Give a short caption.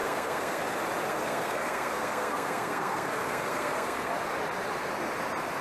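Rushing water of a rocky mountain stream and its waterfalls: a loud, steady rush.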